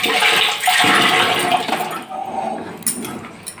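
Thick, wet rice batter being spooned and scraped off a ladle into a leaf-lined pressure cooker pot: a wet, sloshing scrape, loudest in the first two seconds, then quieter with a few light clicks near the end.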